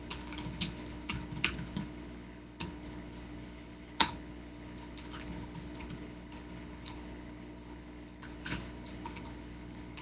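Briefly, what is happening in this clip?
Computer keyboard being typed on in irregular bursts of keystrokes, with pauses between runs. A steady low electrical hum runs underneath.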